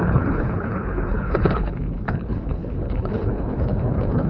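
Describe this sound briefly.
Steady rush of wind and road noise on a riding bicycle's microphone.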